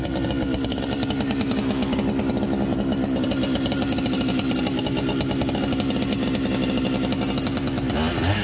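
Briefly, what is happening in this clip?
Two-stroke chainsaw running hard with a rough, lower pitch.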